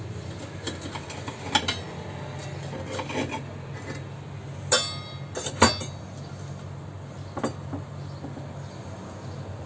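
Scattered clinks and knocks of a knife and plate as a burrito is cut in half and the halves are moved about on the plate, with two louder sharp clinks about four and a half and five and a half seconds in, over a faint low hum.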